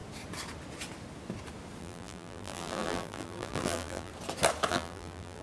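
Handling noise from the drone's foam hull being moved about by hand: soft rustling, then a few light knocks and clicks between about three and five seconds in.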